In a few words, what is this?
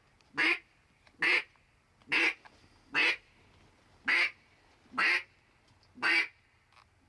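duck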